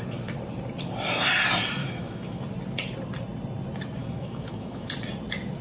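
Close-up chewing of crispy rotisserie chicken skin with sauce: scattered wet mouth clicks and lip smacks, with a louder short rush of noise about one and a half seconds in, over a low steady hum.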